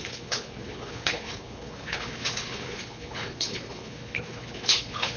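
Seafood boil being picked through in a clear plastic bag and eaten: scattered soft clicks and crinkles from the bag and shrimp shells, with eating sounds close to the microphone.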